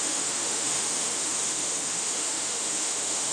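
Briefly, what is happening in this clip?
Sheetfed offset printing press running: a steady, even mechanical rush with a strong hiss and faint hums, unchanging throughout.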